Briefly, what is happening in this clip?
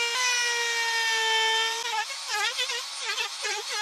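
Bosch palm trim router running with a high whine, its pitch dipping and wavering again and again as the roundover bit cuts along the pine edges.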